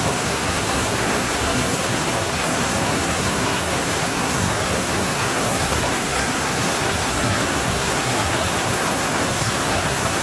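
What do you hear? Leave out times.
Flood-swollen creek rushing through rapids after heavy rainfall: a steady, full rush of fast-moving water.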